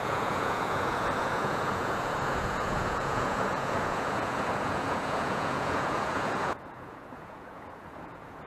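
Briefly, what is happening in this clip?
A waterfall plunging into a pool: a strong, steady rush of falling water.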